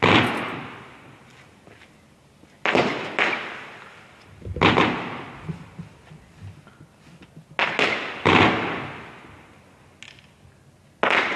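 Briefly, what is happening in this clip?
Profi Line 8.10 20-shot fireworks battery firing golden horse-tail shells, a quiet-effect cake.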